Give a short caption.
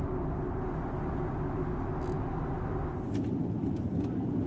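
Steady cabin drone of a Boeing 737-800 in flight, the rush of engines and airflow heard from inside the cabin.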